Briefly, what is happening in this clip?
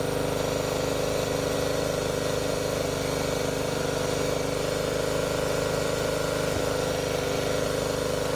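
Briggs & Stratton Vanguard 14 hp riding-mower engine running steadily just after starting, with a freshly changed oil filter.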